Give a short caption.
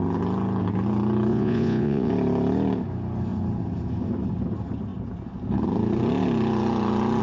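Air-cooled VW flat-four engine of a Baja Bug revving hard and easing off.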